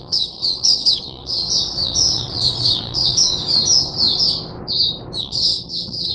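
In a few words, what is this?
white-eye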